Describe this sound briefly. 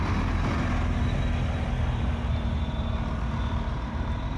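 Motor vehicles driving by on a city street.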